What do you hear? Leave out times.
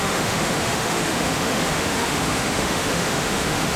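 Steady rush of the Manavgat River pouring over the wide, low Manavgat Waterfall.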